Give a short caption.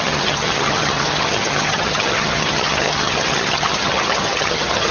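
Shallow, rocky stream rushing and splashing over stones in a steady, loud flow.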